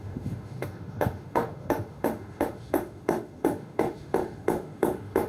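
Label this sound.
mallet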